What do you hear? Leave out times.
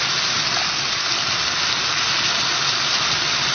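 Chunks of buffalo meat sizzling steadily as they brown in a pot over a wood fire.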